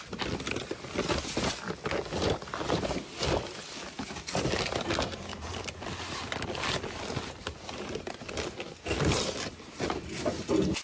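Rustling, knocking and shuffling of camping gear being handled in a vehicle's back seat: a tote bag of boxes lifted out and a sleeping bag in a nylon stuff sack grabbed, in irregular clattery bursts.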